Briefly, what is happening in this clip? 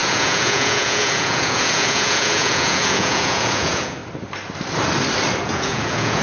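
Industrial sewing machine running fast and steadily as it stitches coiled braids together into a braided rug, stopping briefly a few times.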